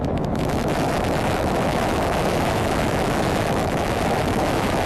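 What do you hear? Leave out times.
Onboard sound of a Honda Deauville NT650V motorcycle riding at steady speed: a loud, constant rush of wind over the microphone mixed with engine and road noise.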